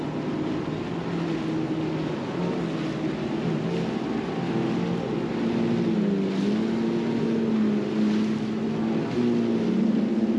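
Bass boat's outboard motor running at speed, its pitch wavering a little, with a steady rush of wind and water past the hull.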